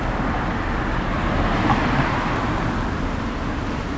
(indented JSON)
{
  "title": "Noe Valley, San Francisco, CA, USA - Elevation Sound Walk",
  "date": "2013-09-19 10:00:00",
  "description": "Recordings starting at the top of Billy Goat Hill Park and ending in Mission. Recordings took place every 5 minutes for 1 minute and was then added together in post-production. The path was decided by elevation, starting from high to low.",
  "latitude": "37.74",
  "longitude": "-122.43",
  "altitude": "99",
  "timezone": "America/Los_Angeles"
}